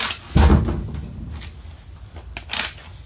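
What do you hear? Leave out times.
Basketball hand air pump being worked on a flat bike tyre's valve.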